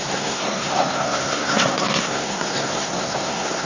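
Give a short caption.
Shallow forest stream trickling steadily over rocks, under a constant high hiss, with a few short sharp knocks and splashes as sandals are handled in the water.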